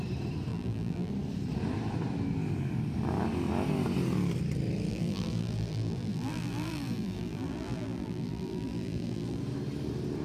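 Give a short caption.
A stream of motorcycles, cruisers and sport bikes, riding past one after another at low speed. Their engines run continuously, with the pitch rising and falling as individual bikes go by.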